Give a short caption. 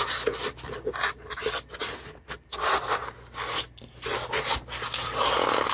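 White packing foam blocks and bamboo separators rubbing and scraping against the inside of a bamboo box as they are worked loose and pulled out by hand. An irregular run of scrapes and light knocks.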